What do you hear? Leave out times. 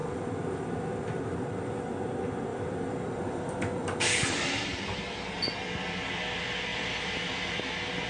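Steady rumble and hum of an M7 railcar as heard inside its restroom, with a handful of sharp clacks and knocks as the black plastic toilet seat is handled and raised.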